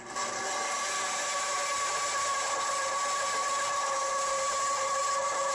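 Converted wood-cutting bandsaw, slowed to about 244 feet per minute, running with a 14 TPI carbon steel blade as a mild steel bar is fed into it. The sound is a loud, steady grinding hiss with a high ringing tone, and it builds up in the first half second.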